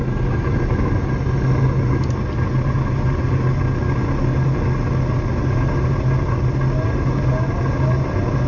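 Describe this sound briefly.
Rheem gas furnace running steadily after a restart, a loud even low hum with a rushing noise above it, while the blower fan has yet to come on.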